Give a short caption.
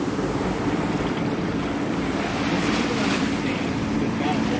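Wind buffeting the microphone and water rushing past the hull of a sailboat under way, over a steady low hum.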